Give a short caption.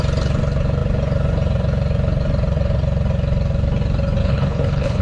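2003 Yamaha 40 hp four-stroke outboard motor running steadily on flushing muffs with its cowling off.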